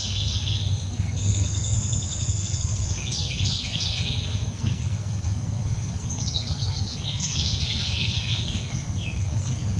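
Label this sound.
bird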